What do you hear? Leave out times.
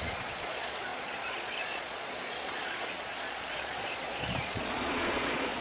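Rural outdoor ambience: a steady, high-pitched insect drone.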